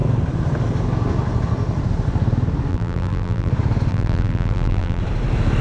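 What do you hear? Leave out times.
Motorcycle engine running while riding, with wind rushing over the microphone.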